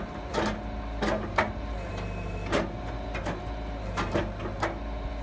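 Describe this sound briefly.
Hitachi excavator's diesel engine running steadily under load with a hydraulic whine, as its HWP-140 firewood processor head grips and handles logs, with scattered knocks and clatters of wood.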